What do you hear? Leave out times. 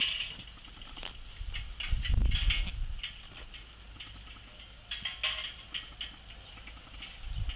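Sheep bleating.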